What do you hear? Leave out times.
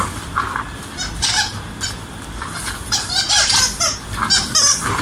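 Squeaky dog toy squeezed again and again, giving short, wavering, honking squeaks, used to excite the dogs.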